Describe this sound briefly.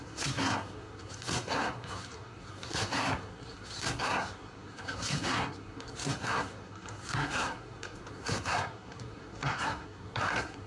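Large chef's knife chopping onion and spring onion on a plastic chopping board.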